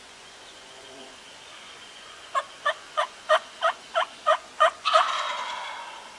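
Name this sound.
wild turkey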